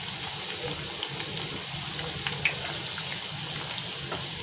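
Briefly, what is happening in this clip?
Corn and potato kebabs on sticks deep-frying in hot oil on a medium flame.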